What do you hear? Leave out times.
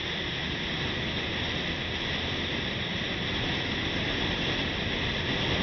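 Steady rush of wind and road noise on an action camera's microphone while it travels along a road, with the running vehicle underneath.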